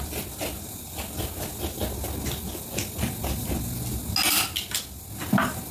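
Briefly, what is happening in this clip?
Metal spoon scraping and scooping the last flesh from the inside of a half watermelon rind, a run of quick small scrapes.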